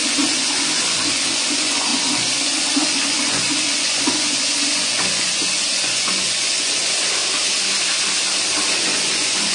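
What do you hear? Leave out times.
Bathroom tap running steadily into a sink, an even unbroken rush of water.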